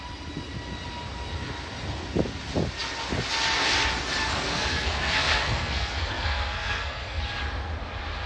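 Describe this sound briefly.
Airbus A320-family airliner's turbofan engines spooling up to takeoff power.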